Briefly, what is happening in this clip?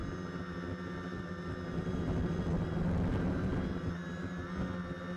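Quadcopter's electric motors and propellers whining steadily right beside the onboard camera.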